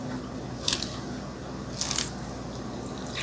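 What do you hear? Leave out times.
Close-miked eating of soft noodles: chewing with a few sharp wet mouth smacks.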